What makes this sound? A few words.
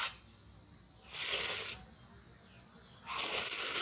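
mouth noise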